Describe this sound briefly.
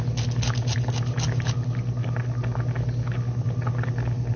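Fresh ginger being grated on a hand grater.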